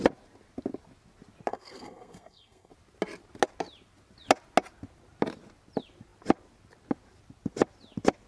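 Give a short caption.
Kitchen knife chopping fruit.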